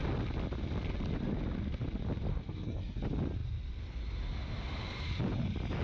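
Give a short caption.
Strong wind buffeting the microphone: a loud, rumbling roar that changes abruptly several times.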